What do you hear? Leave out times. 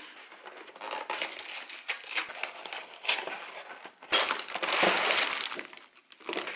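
Plastic cereal bag crinkling in irregular bursts as it is handled and pulled open.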